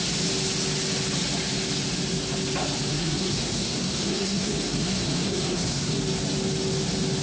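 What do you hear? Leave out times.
Kitchen range hood extractor fan running steadily: an even airy hiss with a constant motor hum.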